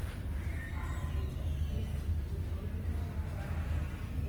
Homerton Hospital, Clapton, London, UK - Waiting for a blood test, Homerton Hospital
Usually when I go to this hospital for a blood test it is full of people waiting. Today was amazingly quiet, only 3 others. Even the nurse remarked on nobody being there. The piercing bleeps were just as loud though and it's remarkable how much low frequency sound is present in hospitals.
Greater London, England, United Kingdom, 24 October 2019